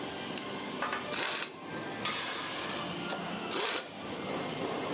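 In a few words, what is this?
impact wrench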